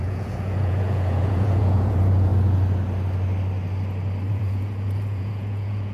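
A steady low engine hum, swelling and fading as a motor vehicle passes about one and a half to two and a half seconds in.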